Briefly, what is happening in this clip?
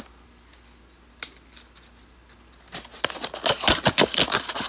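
Plastic wrapping of a trading-card blaster box and its packs crinkling and being torn open.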